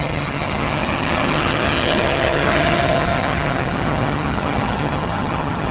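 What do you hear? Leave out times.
Road traffic: a motor vehicle passing close by.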